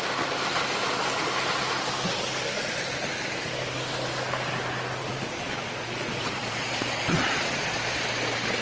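Steady rush of flowing water from a woodland stream and waterfall.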